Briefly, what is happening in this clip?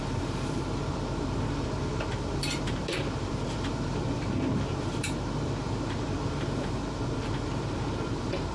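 Inside a Class 360 Siemens Desiro electric multiple unit, the carriage hums steadily with its motor and ventilation drone as the train slows to a stop at a station platform. A few sharp clicks and knocks come from the carriage.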